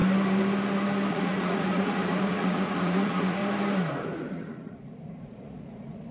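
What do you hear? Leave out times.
Countertop blender running with a green liquid in the jar.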